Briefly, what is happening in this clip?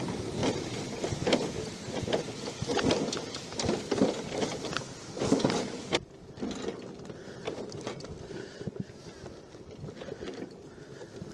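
Rumble and rattling knocks of a 1974 John Deere 112 garden tractor rolling over a bumpy yard under tow, with wind buffeting the microphone.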